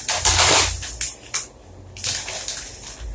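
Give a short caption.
Crisp crunching and crackling of ghost pepper tortilla chips being chewed close to the microphone.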